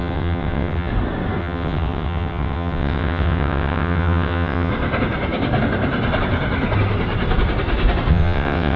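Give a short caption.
LNER A3 Pacific steam locomotive 60103 Flying Scotsman approaching at the head of its train, a steady rushing sound that grows gradually louder.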